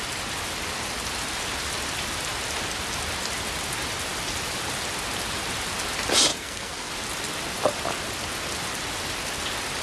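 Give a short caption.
Steady heavy rain in a film soundtrack, an even dense hiss.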